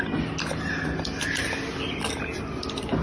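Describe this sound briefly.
A monkey feeding from a small steel bowl: faint, scattered clicks and taps as its mouth and hands knock against the metal bowl, over a steady low hum.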